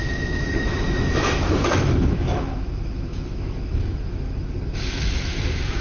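Sliding doors of a Stockholm Metro C6 train closing at a station: a click, a steady high tone that stops about one and a half seconds in, then the doors bang shut. A steady hiss starts near the end.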